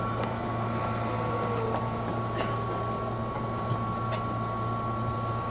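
Inside a Sotetsu Series 20000 train car standing at a station: steady hum of the air conditioning and onboard electrical equipment, with a constant high whine and a few small clicks. A faint falling tone fades out in the first two seconds as the train settles to a stop.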